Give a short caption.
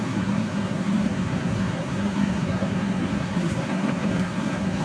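Steady hiss over a low hum, with a few light clicks scattered through.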